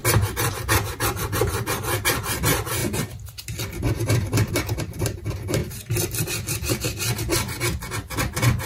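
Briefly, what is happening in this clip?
Tools scraping and rubbing against a smartphone, many small scratchy strokes during a screen replacement.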